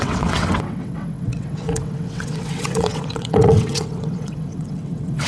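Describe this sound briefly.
Fish in tomato-based Creole sauce bubbling in a pan, with a few sharp clicks of metal tongs against the pan as the fish are turned.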